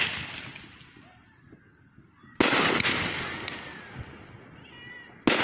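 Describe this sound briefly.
Fireworks bursting.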